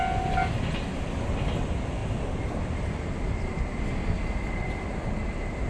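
Japanese level crossing warning bell ringing in a quick repeating pattern, cutting off just under half a second in as the crossing clears after the freight train has passed. A steady low rumble follows.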